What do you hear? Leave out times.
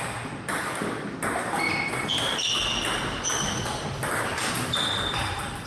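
Table tennis doubles rally: the ball clicks sharply off the paddles and bounces on the table in quick, irregular succession.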